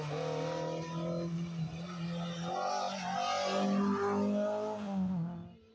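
Peugeot 106 rally car engine revving hard as it comes up the road and passes close by, its pitch climbing and dropping back with each gear change. It is loudest about three and a half seconds in and cuts off abruptly about five and a half seconds in.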